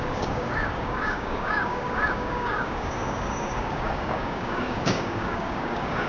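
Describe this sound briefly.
Busy city street ambience: steady road traffic noise.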